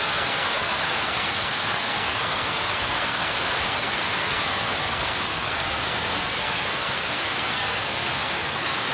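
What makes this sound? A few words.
wind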